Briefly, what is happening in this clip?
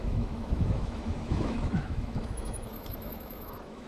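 Mountain bike rolling over rock and dirt trail: tyre noise, chain and frame rattle over bumps, and wind on the microphone.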